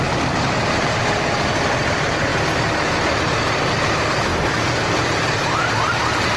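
Fire trucks' diesel engines running steadily as the trucks roll slowly past.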